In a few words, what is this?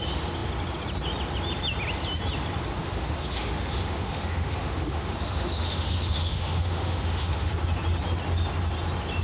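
songbird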